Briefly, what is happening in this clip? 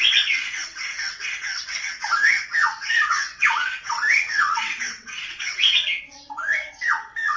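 Red-whiskered bulbul singing in its cage.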